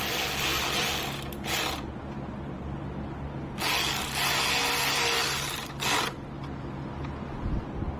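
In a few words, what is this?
ratchet wrench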